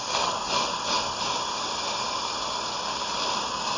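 Dental implant surgery: a steady hiss of suction with a faint steady whine from the slow-speed implant handpiece as the final 3.8 mm drill prepares the osteotomy in a fresh extraction site.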